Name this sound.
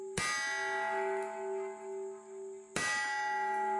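revolver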